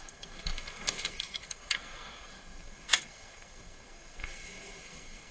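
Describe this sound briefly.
Typing on a computer keyboard.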